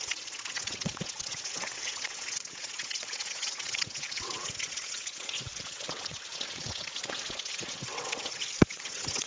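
Shallow water trickling over rock, with footsteps splashing and scuffing on wet stone and leaf litter, making many small clicks, and one sharp click about eight and a half seconds in.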